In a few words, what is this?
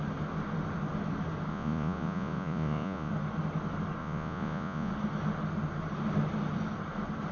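motorcycle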